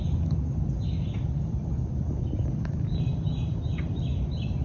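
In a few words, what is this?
bird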